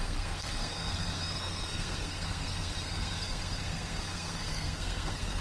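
Steady low electrical hum, mains hum, with faint hiss and a thin high whine in the recording. One small click comes under a second in.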